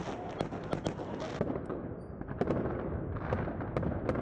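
Fireworks salute going off: a string of sharp bangs, roughly two a second, over a steady crackling hiss.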